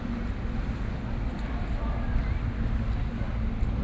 In the fishing port, Traffic Sound, The weather is very hot